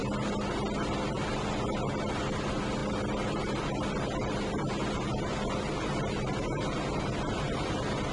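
MTR Tsuen Wan Line M-Train standing at a platform with its doors open: a steady, loud hum from the train's onboard equipment and air-conditioning, with a steady low tone.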